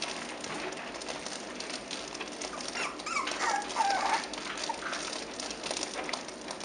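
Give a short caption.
Six-week-old Cavalier King Charles Spaniel puppies whimpering and yipping in short high cries.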